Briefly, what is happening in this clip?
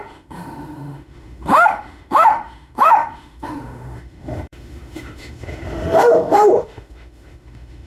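Two dogs, a brindle pit bull-type and a small white Maltese-type, barking.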